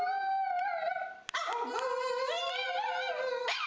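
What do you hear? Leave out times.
Boston Terrier howling.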